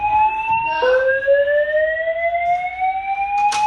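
A hotel fire-alarm voice-evacuation speaker sounding its rising whoop tone. One sweep ends about a second in, and the next climbs steadily in pitch for over three seconds. There is a single sharp click near the end.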